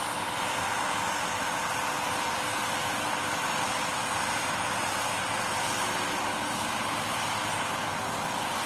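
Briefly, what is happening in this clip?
Large-scale RC Bell 206 JetRanger model helicopter with a turbine engine hovering low, with steady rotor noise and a high turbine whine.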